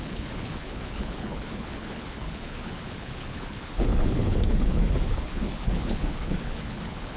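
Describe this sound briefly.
Steady rain falling, with thunder rumbling.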